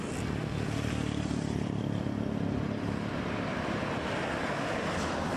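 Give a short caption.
Road traffic passing close by.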